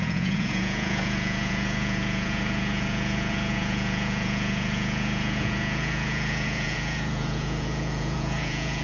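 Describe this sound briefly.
Canycom SC75 tracked concrete buggy's engine running steadily.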